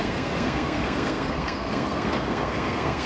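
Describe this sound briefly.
Freight train cars rolling past, with steel wheels clicking over the rail joints in a steady rumble.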